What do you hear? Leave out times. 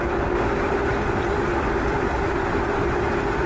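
Steady background noise with a faint, even hum, unchanging throughout; no distinct events.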